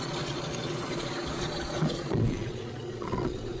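Liquid laundry detergent poured from its cap into the dispenser drawer of a front-load HE washing machine, a steady pouring sound that eases off a little past halfway. Two quick knocks come about two seconds in, the second one loud.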